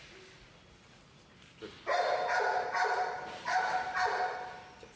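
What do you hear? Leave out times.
Young black East German-line German Shepherd barking.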